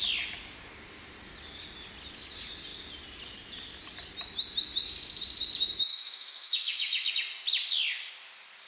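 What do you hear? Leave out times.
Songbirds singing: repeated high, fast trills and chirps.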